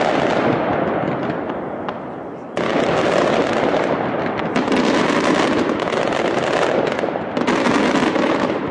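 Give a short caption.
Aerial mascletà by Pirotecnia Valenciana: a loud, dense, continuous barrage of firework shells and salutes bursting overhead.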